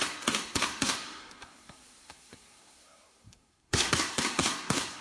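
Aerial fireworks bursting overhead: a rapid volley of sharp bangs and crackles right at the start, a few faint pops, then a second volley about four seconds in, each volley lasting about a second.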